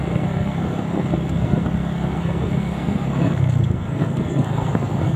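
Motorcycle engine running steadily at cruising speed, with a constant hiss of wind and road noise.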